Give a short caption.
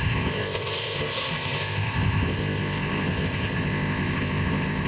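Formula SAE race car's engine running at low revs right behind the onboard camera, steady for long stretches.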